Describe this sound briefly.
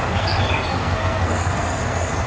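Outdoor background noise: a steady rushing rumble that slowly fades, with a few faint bird chirps scattered through it.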